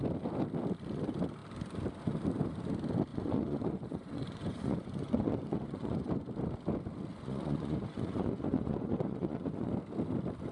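Wind buffeting the microphone, mixed with the engines of jukung outrigger fishing boats running under way.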